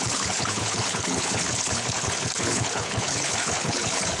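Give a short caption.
Wind buffeting the microphone over sea water sloshing and lapping against a small outrigger boat, a steady rushing noise with a rapid flutter.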